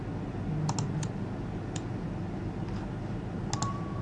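Several scattered clicks of computer keyboard keys and a mouse over a steady low hum, with a short steady high tone near the end.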